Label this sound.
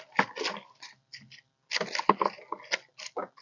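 trap net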